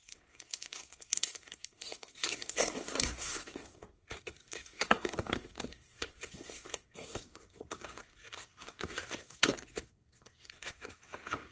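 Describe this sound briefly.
Thin clear plastic packaging crinkling and rustling as it is handled and pulled open, in a run of irregular crackles with a few short pauses.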